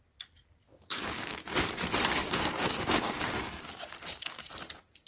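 Thin plastic bag crinkling and rustling as hands rummage through it to pull out a diecast toy car. It starts suddenly about a second in and tapers off over the next four seconds.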